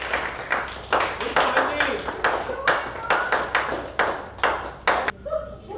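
Irregular sharp claps, about three a second, with voices calling out underneath; the claps stop shortly before the end.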